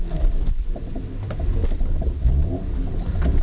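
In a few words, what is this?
car engine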